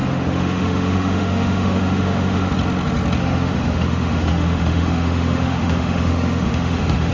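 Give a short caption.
Massey Harris 44 Standard tractor engine running steadily as the tractor is driven.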